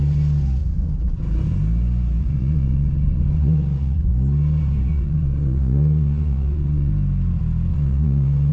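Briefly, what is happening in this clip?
Built Mitsubishi Lancer Evolution VIII's turbocharged 4G63 four-cylinder engine, heard from inside the cabin.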